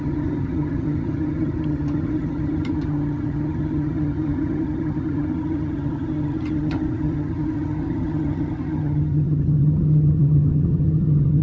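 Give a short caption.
Steady hum of a standing passenger train's onboard machinery, such as air conditioning and generator, heard inside a sleeper compartment, with one constant tone and a few light clicks.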